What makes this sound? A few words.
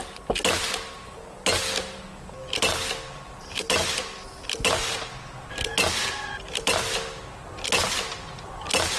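BB pistol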